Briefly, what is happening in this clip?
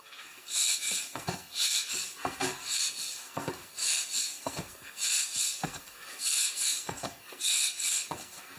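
Repeated short hisses of air puffing out of a small tractor tire's inner tube as the tire is squeezed and turned with the valve core out, letting the tube settle inside the tire, with a few knocks from the wheel being handled.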